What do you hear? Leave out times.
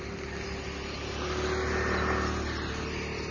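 Steady hum of road traffic.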